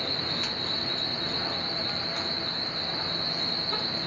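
Skewered kebab meat sizzling over a charcoal grill: a dense, steady hiss with a constant high-pitched whine over it.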